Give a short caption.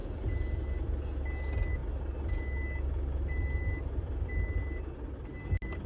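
Delivery truck's reversing alarm beeping at an even pace while the truck backs up, over the low, steady running of its engine heard from inside the cab.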